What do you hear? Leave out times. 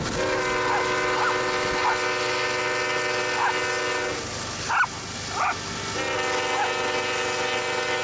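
Rumble of a passing diesel freight train.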